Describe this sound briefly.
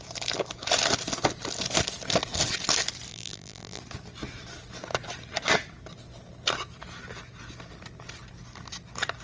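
Plastic wrapping on a trading card box being torn and crinkled by hand, in many short, scattered crackles and snaps.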